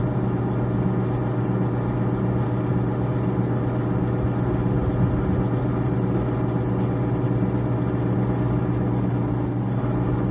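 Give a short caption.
Steady low machine hum, constant in pitch and level.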